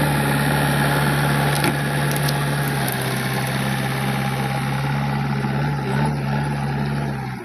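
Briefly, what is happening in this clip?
JCB 3DX backhoe loader's diesel engine running steadily under load as the front loader bucket pushes through soil and brush, with a few brief clicks.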